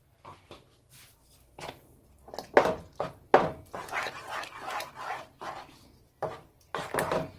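Wooden spatula stirring thick zucchini caviar and mayonnaise in a saucepan: repeated wet stirring strokes and scrapes against the pot, starting about one and a half seconds in, with a short pause shortly before the end.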